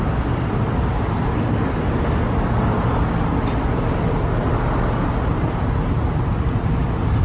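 Steady outdoor background noise: a low rumble with a light hiss above it, even in level throughout.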